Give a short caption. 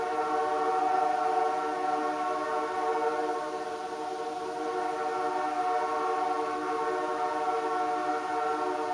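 Nathan AirChime J3 three-chime air horn (snowplow whistle) blowing one long, steady chord.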